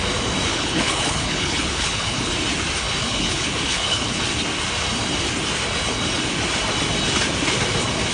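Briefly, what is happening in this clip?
A DB Cargo Class 66 diesel locomotive passes close by.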